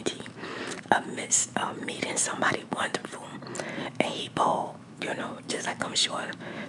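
A woman whispering close to the microphone, with sharp hissing 's' sounds standing out.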